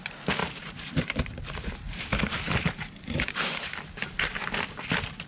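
A knife cutting and scraping a raw chaga (birch conk) on a plastic cutting board, with the plastic bag around it crinkling: irregular short scrapes and crunches with no steady rhythm.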